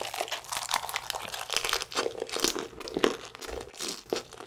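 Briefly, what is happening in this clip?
Close-miked chewing of a lettuce wrap of fermented skate, boiled pork and kimchi (hongeo samhap), with steady crunching bites.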